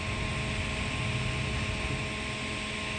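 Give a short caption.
TIG welding arc on carbon steel pipe hissing steadily during a fill pass with hand-fed filler wire, set at about 140 amps. A steady electrical hum runs beneath the hiss.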